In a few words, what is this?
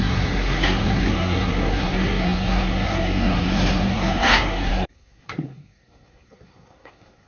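brush cutter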